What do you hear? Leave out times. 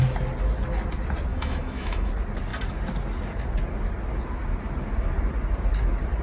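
Plastic housing of an Autel MP808 scan tool being handled and pressed together.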